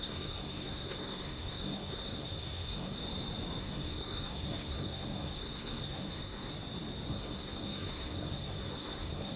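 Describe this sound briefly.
Nighttime insect chorus: a steady, unbroken high-pitched trill from crickets.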